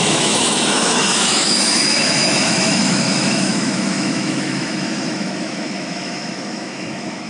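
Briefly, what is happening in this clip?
Class 43 HST diesel train running past the platform.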